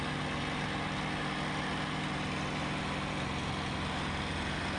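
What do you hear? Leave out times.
P-51D Mustang's Packard Merlin V12 engine running steadily in flight, loud and unbroken.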